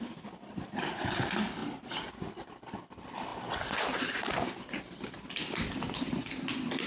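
A plastic bag crinkling and rustling as it is handled, with a few sharp crackles.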